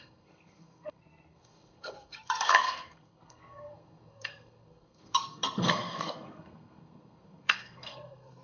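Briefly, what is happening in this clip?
Small glass and ceramic bowls being set down on a ceramic serving plate.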